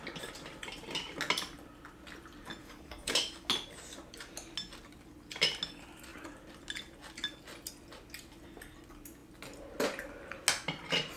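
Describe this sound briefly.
Chopsticks, spoons and bowls clinking and tapping against a seafood hot-pot pan and small bowls as people eat: many short, irregular clicks over a faint steady hum.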